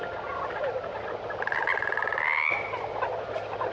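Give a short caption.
A chorus of frogs calling, with many overlapping short croaks.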